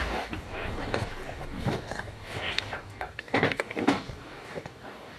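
Rustling and handling noises with scattered clicks and knocks, a cluster of sharper knocks about three and a half seconds in.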